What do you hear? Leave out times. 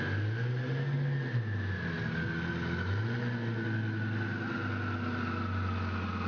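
Twin-turbocharged V10 of a 2008 Lamborghini Gallardo Superleggera idling through its exhaust.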